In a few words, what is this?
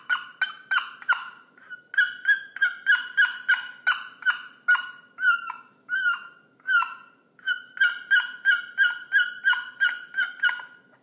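turkey call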